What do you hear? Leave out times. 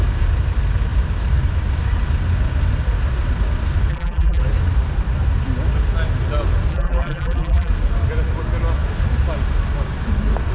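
Steady low rumble of outdoor city noise, with faint voices here and there.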